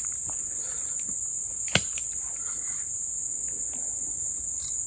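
Steady high-pitched insect chirring, with one sharp click about two seconds in.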